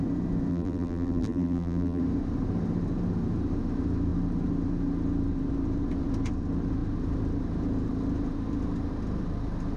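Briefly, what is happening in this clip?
Steady cockpit noise of a Boeing 737-800 during the takeoff roll, liftoff and initial climb: the CFM56 engines at takeoff thrust with airflow rumble.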